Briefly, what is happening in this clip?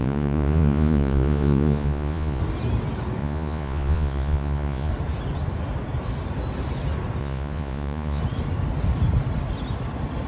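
Low outdoor rumble of vehicles, with an HCMT electric suburban train creeping towards the microphone out of the stabling yard.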